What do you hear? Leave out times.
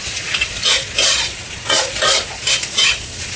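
Metal spatula scraping and turning fried rice in a large metal wok over a light sizzle.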